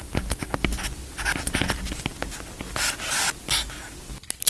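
Stylus writing on a tablet: a run of quick scratchy pen strokes as a word is written and boxed, with one sharp click near the end.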